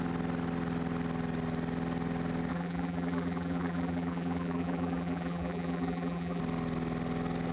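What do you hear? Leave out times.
Petrol lawn mower engine running steadily and loud, close to the microphone.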